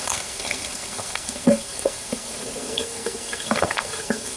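Close-miked mouth sounds: small lip and tongue clicks, with one sharp, loud click about a third of the way in. Near the end, sipping and swallowing begin as an iced drink is drunk from a glass jar.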